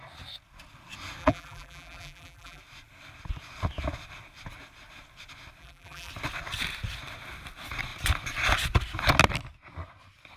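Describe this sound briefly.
Irregular scraping and crunching of a child's red plastic snow shovel being handled in snow, mixed with snowsuit fabric rubbing against the body-worn camera, with a few knocks.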